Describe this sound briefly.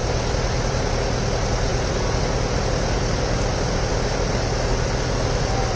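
Steady city street noise: traffic and engines running, with a constant low hum and no distinct events.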